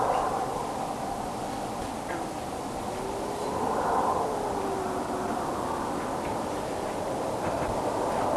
Lake Superior Provincial Park, ON, Canada - Wolves Howling at Rabbit Blanket
Wolves howling in the distance in Lake Superior Provincial Park, around 4 in the morning. A single truck drives by on the Trans-Canada near the end of the recording. Recorded from inside a tent with a Zoom H4N